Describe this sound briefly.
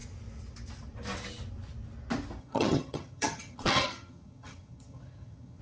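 Two eggs being cracked into a ceramic bowl with a kitchen knife: scattered sharp taps and clinks of the blade on the shells and the bowl.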